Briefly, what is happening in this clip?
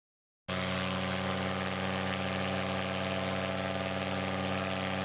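An engine running steadily at an even idle.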